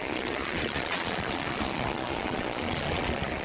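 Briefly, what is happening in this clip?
Small surf breaking and washing up a sandy beach at the water's edge.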